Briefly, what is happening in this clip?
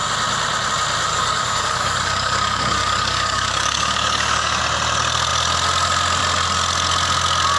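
Massey Ferguson 240 tractor's three-cylinder diesel engine running steadily under load, hauling a fully loaded trolley.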